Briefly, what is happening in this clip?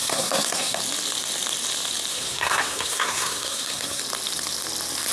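Chopped onion sizzling steadily as it fries in butter in a nonstick pan, being softened without browning, stirred with a spatula that gives a few brief scrapes.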